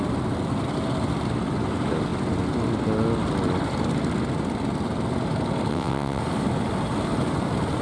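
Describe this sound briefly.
Engines of several motorized outrigger fishing boats running steadily under way, a dense low mechanical drone.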